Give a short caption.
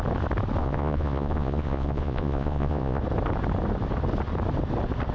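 Loud, steady wind noise buffeting the microphone while riding, a deep continuous rush with no breaks.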